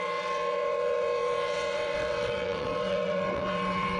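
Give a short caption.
Outdoor civil-defense warning siren sounding a loud, steady alert, two pitches held together at a constant level.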